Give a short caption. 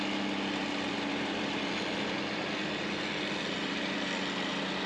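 Heavy diesel truck engine running steadily, heard from inside the cab, with a constant low hum.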